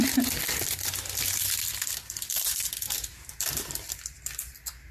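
A trading card pack wrapper being crinkled and torn, a dense crackle for the first two or three seconds, then only a few scattered crinkles and clicks.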